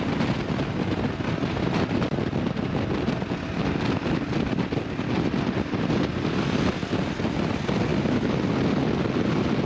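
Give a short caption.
Wind rushing over the microphone of a motorcycle moving at highway speed, with the bike's engine and road noise underneath.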